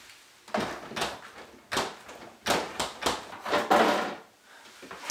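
Items being moved about in an open under-counter fridge: a string of knocks and clatters as containers hit the shelves and the door.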